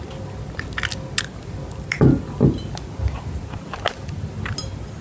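Close-up mouth sounds of sipping hot tea from a ceramic mug: a few wet clicks, then two gulping swallows about two seconds in, and another sharp mouth click near the end.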